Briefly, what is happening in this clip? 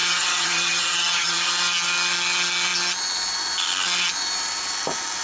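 Small handheld rotary tool running steadily with a high whine while its bit grinds into the edge of a small wooden piece in repeated passes.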